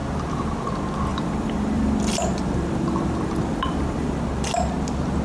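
Plastic transfer pipette squishing as it draws up and releases liquid over a plastic bottle, with a few dripping sounds. Three sharp clicks come about two, three and a half and four and a half seconds in.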